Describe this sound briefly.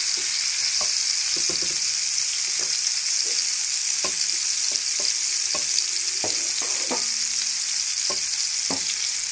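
Garlic and tomato wedges sizzling in hot oil in a nonstick frying pan, a steady hiss that slowly grows quieter.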